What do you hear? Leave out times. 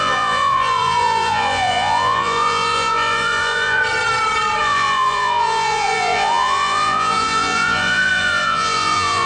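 Fire truck sirens.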